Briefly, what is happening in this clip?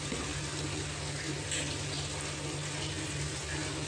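Chilies and shallots frying in oil in an electric rice cooker pot: a steady sizzle.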